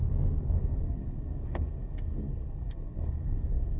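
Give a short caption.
A car's steady low road and engine rumble heard from inside the cabin while driving on a highway.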